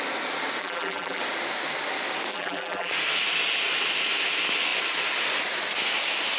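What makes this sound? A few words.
rain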